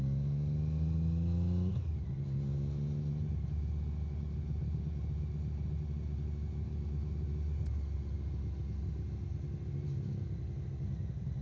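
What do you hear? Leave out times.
Exhaust note of a 2017 Triumph Street Triple 765R's three-cylinder engine through an SC Project SC1-R titanium exhaust, under way.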